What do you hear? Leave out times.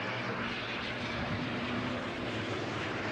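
Race trucks' diesel engines running hard as the trucks pass close by on the circuit, a loud steady drone.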